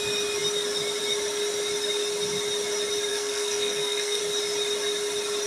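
Kärcher NT 48/1 wet and dry vacuum cleaner running steadily: a constant motor whine over a hiss of rushing air.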